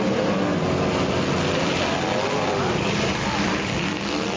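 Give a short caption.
Engines of several antique demolition derby cars revving together, their pitch repeatedly rising and falling as they drive and ram each other in the arena.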